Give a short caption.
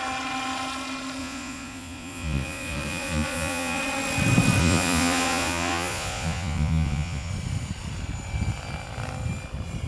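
Radio-controlled scale Bell 222 model helicopter on Hirobo Sceadu mechanics flying at high rotor speed.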